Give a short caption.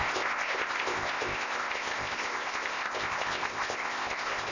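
Audience applauding steadily, a dense sustained clapping for performers taking their bow.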